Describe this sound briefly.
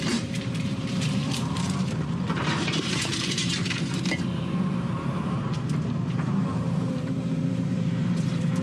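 Case excavator's diesel engine running steadily with a steady whine, heard from inside the cab, while the bucket and thumb tear through brush and roots. Branches crackle and snap in several short bursts.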